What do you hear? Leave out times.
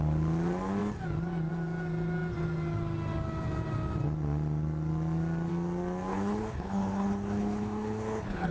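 Supercharged straight-six of a BMW 325i E36 Compact race car heard from the cockpit under hard acceleration.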